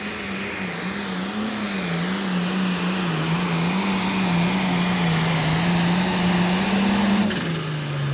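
Modified International 1466 pulling tractor's diesel engine running flat out under load as it drags the sled, its note wavering slightly. About seven and a half seconds in, the throttle comes off and the engine note drops.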